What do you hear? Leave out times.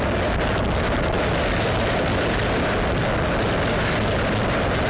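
Wind buffeting the microphone of an onboard camera on a bicycle riding at race speed: a loud, steady rush of noise.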